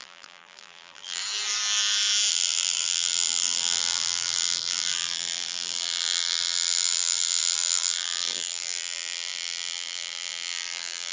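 A few small handling clicks, then a cordless electric hair clipper switches on about a second in and runs with a steady buzz as it cuts the client's hair.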